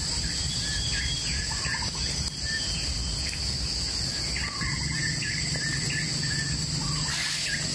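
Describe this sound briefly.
A steady high insect drone with birds chirping over it and a low rumble underneath.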